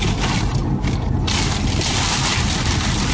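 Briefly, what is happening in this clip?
Black plastic bag rustling and crinkling as it is handled and pulled open, over a low steady hum inside the car.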